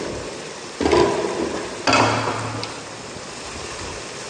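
Wooden spoon stirring frying masala in a hot wok: three strokes about a second apart, each a sudden scrape with a burst of sizzling that fades off.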